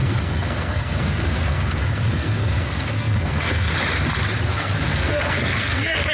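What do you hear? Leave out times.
Boat engine idling steadily under a constant wash of sea and wind noise, with water splashing against the hull as a small black marlin thrashes alongside.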